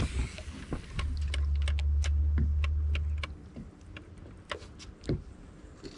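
Scattered sharp clicks and knocks as a bass and cull clips are handled inside a bass boat. A steady low hum sounds for about two seconds, starting about half a second in.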